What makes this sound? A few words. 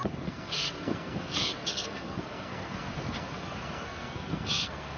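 siren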